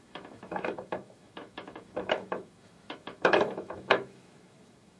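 Irregular metal clicks and rattles as a steel shear blade is handled on the bending block of a small bench press, with the loudest pair of knocks about three and a half and four seconds in.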